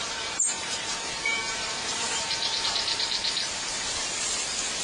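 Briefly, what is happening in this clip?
Outdoor birdsong ambience over a steady hiss.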